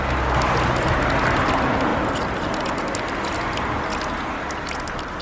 Rte de Seyssel, Chindrieux, France - Bassin de Praz
Le bassin fontaine de Praz au bord de la RD 991 construit en 1877 c'est l'année de l'invention de l'enregistrement sonore par Thomas Edison et Charles Cros. Une belle halte pour les cyclistes assoiffés. des fagots d'osier baignent dans l'eau.
France métropolitaine, France, 25 July 2022